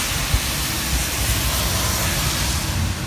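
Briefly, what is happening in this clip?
Thunder rumbling and dying away after a nearby lightning strike, with a few low crackles, over a steady hiss of rain.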